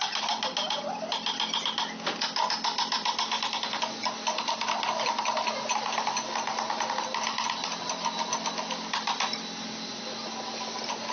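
Rapid light hammer taps on wood, roughly six to eight a second with a slight metallic ring, in runs with short pauses, stopping about nine and a half seconds in.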